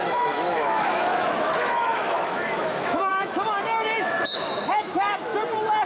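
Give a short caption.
Arena crowd: many voices talking and shouting over one another.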